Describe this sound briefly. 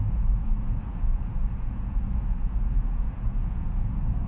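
In-cab sound of a Ford Ranger with the 2.0 TDCi EcoBlue diesel on the move.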